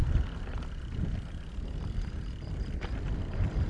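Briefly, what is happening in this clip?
Mountain bike rolling over a rough, stony trail: tyres crunching over loose stones and the bike rattling, with many scattered clicks.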